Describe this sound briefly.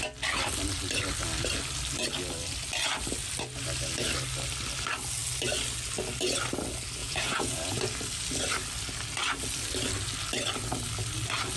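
Pork, string beans and squash sizzling in a wok, stirred and turned with a metal utensil, with frequent sharp clinks and scrapes of metal on the pan.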